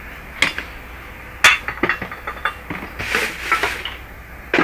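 Hard objects knocking and clattering as someone rummages through workshop gear: a few sharp separate knocks, the loudest about one and a half seconds in, and a short rustling burst near the end.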